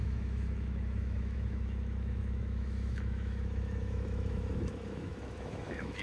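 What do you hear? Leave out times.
A Porsche 911 Targa 4 GTS's twin-turbo flat-six idles steadily while the electric Targa roof mechanism runs through its cycle.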